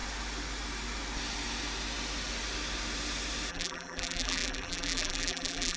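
Quick 861DW hot air rework station blowing with a steady hiss, which grows brighter about one and a half seconds in, while it heats a surface-mount electrolytic capacitor to desolder it from the circuit board.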